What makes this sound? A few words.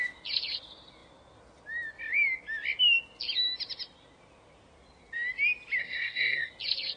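songbird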